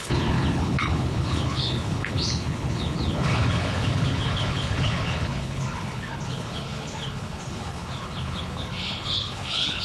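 Small birds chirping in quick, repeated high notes. Two sharp clinks about a half and one and a half seconds in, as green chillies are handled on a ceramic plate, and a low rustle through the first half.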